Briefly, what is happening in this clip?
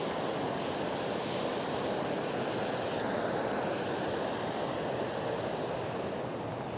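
Fast-flowing mountain beck rushing over rocks beside a stone bridge: a loud, steady rush of water.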